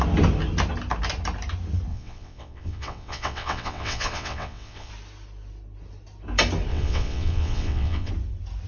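Uniheis traction elevator car: clicks and rattles around a floor-button press, with a low rumble underneath. About six and a half seconds in, a sharp clunk is followed by a steady low rumble as the car sets off.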